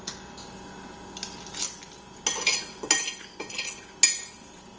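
A metal fork clinking and scraping against a white ceramic casserole dish while scooping up the last of the macaroni and cheese. The clinks come irregularly, a few at first and then a busier run from about halfway through.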